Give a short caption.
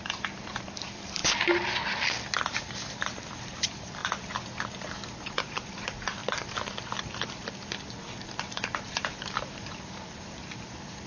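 Young raccoons eating, with irregular crunching and chewing clicks as they bite into dry food.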